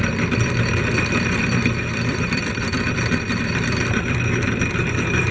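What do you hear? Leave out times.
A.D. Vance No. 12 blacksmith drill press running steadily under its 3/4 horsepower Emerson electric motor: a constant motor hum with the mechanical rattle of the gear drive.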